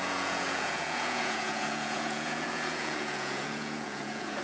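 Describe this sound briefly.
Off-road 4x4 trial vehicle's engine running at low revs, its pitch rising and falling gently as the throttle is worked.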